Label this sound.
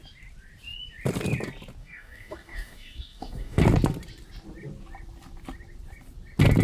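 bird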